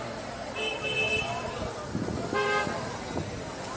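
Two short car horn toots on a busy street, one about a second in and one just before three seconds in, over street chatter and traffic.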